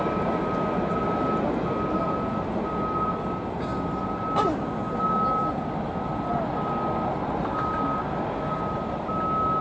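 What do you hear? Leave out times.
Steady rumble of a Garuda Indonesia Airbus A330's jet engines as it rolls along the runway.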